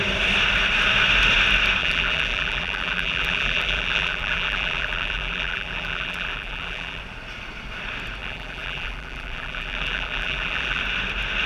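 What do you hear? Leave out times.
Off-road motorcycle riding along a dirt track, its engine mixed with steady wind noise on the bike-mounted camera's microphone.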